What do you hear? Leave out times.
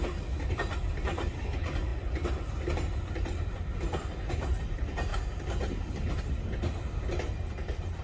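Freight train of covered hopper cars rolling past: a steady low rumble with the clickety-clack of steel wheels over the rail joints.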